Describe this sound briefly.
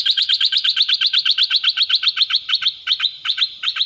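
Calls of a caged decoy bulbul (nok dok taeng).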